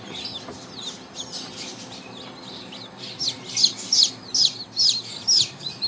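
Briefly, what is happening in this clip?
Newly hatched chicken chicks peeping.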